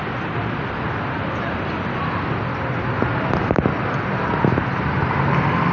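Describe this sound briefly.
Steady city street traffic noise from cars and motorcycles.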